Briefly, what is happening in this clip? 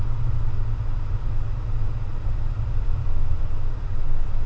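Steady low rumble of a car being driven along a paved road: engine and tyre noise.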